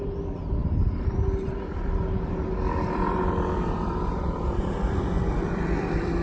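Street traffic: motor scooters and cars running past, a steady engine drone that grows louder about two and a half seconds in.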